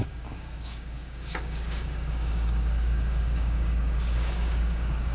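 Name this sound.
diesel engine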